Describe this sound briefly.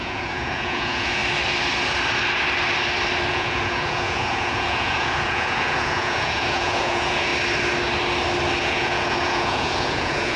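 Airbus A319 airliner's two jet engines at taxi power, a steady rushing whine with a high whistle.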